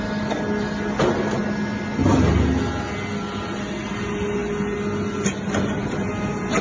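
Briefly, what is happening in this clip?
Hydraulic metal-chip briquetting press running: its power unit's motor and pump give a steady hum.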